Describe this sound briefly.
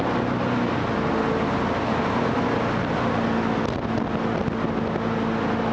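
Jet boat's engine running steadily under way, its note shifting a little up and down now and then, over a constant rush of water and wind noise.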